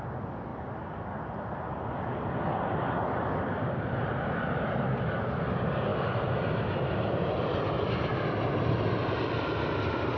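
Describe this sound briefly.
Airplane passing by.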